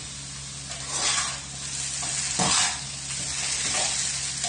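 Diced potatoes with chorizo and sliced sausage sizzling in a frying pan while a spatula stirs them, with louder scraping strokes about a second in, near the middle and near the end.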